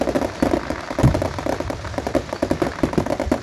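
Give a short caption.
Aerial fireworks display.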